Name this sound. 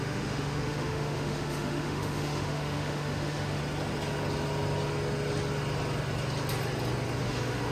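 milking machinery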